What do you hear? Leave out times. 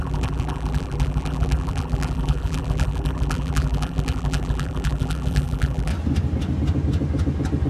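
RGE-20 diesel-electric locomotive idling with a steady low throb.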